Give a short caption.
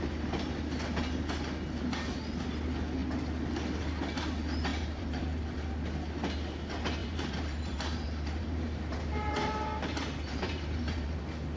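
Passenger coaches of an intercity express train rolling past as it pulls away from the station, their wheels clicking over the rail joints above a steady rumble.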